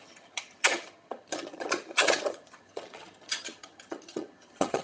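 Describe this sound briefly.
Clicks, taps and knocks of plastic laptop case parts and the circuit board being handled and pried apart.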